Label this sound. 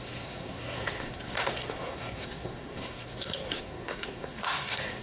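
impact wrench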